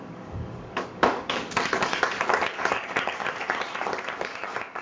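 Audience applause: after a moment of quiet, a few first claps about a second in, then many hands clapping together.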